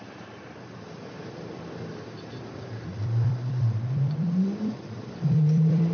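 Soft scratching strokes of a glaze brush on a bisque-fired ceramic mug. From about halfway through, a louder low droning tone comes in, rising in pitch, breaking off, then holding steady near the end.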